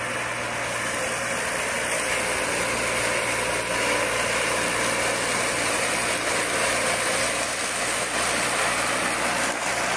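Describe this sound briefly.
Baroness LM320AF ride-on front-deck mower running steadily while it cuts tall grass.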